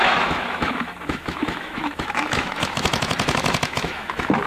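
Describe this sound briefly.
Paintball markers firing rapid strings of shots, several runs of quick pops.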